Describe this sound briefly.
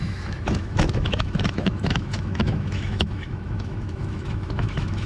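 Boat engine idling steadily.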